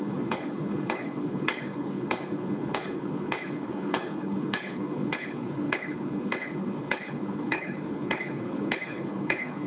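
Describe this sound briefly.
Hand hammer striking a red-hot 1095 carbon steel bar on a steel anvil, forging it into a knife blade.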